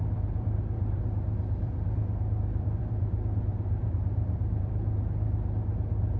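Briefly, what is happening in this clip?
Steady low hum of a 1975 AM General city bus, heard from inside the cabin.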